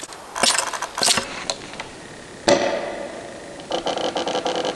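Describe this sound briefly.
A few snapping cracks of branches.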